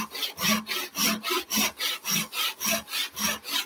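Brass-backed Western-style tenon saw cutting wood by hand, rasping in even back-and-forth strokes, about two full strokes a second, with the push stroke doing the cutting. The saw is working diagonally down a tenon cheek towards the scribe line.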